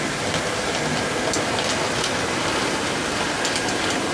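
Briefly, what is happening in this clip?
N scale model diesel locomotive running along the track, a faint steady motor hum with irregular sharp clicks as its wheels cross rail joints and points.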